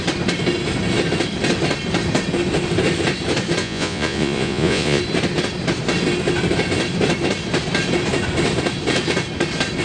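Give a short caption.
Empty coal hopper cars of a freight train rolling past, their steel wheels clicking and clattering steadily on the rails over a continuous rumble.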